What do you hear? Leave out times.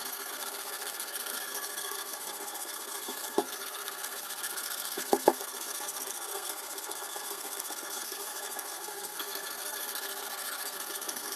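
Abrasive sharpening stone on a guided-rod knife sharpener rubbing steadily back and forth along a chef's knife blade, with a few sharp clicks as the rod and stone knock against the system.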